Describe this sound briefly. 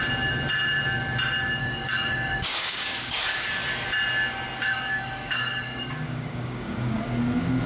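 Amtrak ACS-64 electric locomotive moving off slowly at low speed over a steady low hum of its blowers.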